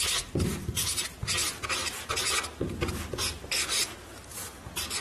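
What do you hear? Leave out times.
Broad felt-tip marker scratching across paper in a run of short strokes as large letters are written by hand.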